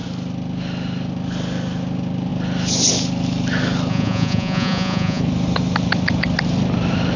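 A vehicle engine hums steadily and slowly grows louder. A quick run of five or six sharp clicks comes about five and a half seconds in.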